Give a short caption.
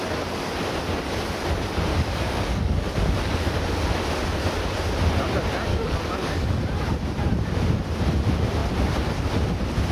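Steady rush of a large waterfall, water plunging into a river, with wind noise on the microphone.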